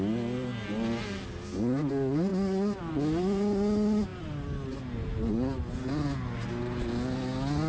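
Motocross bike engine heard up close from the bike itself, its revs repeatedly rising and falling; the revs are held high for about a second around three to four seconds in, then cut back sharply, and climb again near the end.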